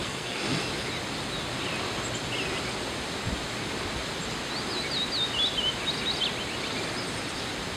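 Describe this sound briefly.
Outdoor ambience.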